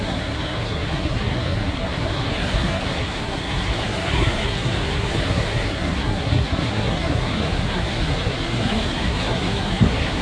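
Sea surf washing and breaking over rocks, with wind buffeting the microphone. One short knock near the end.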